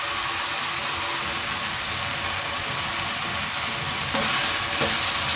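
Chicken legs and chopped onions sizzling steadily as they sear in hot oil in an uncovered frying pan, with a couple of faint knocks near the end.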